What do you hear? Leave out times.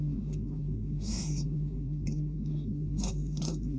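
A person chewing and crunching food (chili-dressed Chinese cabbage leaves and noodle soup).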